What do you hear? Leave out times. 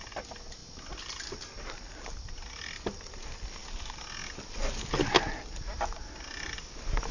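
Mountain bike being ridden over a rough, overgrown trail: irregular clicks, knocks and rattles from the bike over a rustling background.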